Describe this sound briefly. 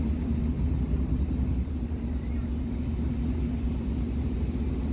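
Star Ferry's engine rumbling steadily with a low hum.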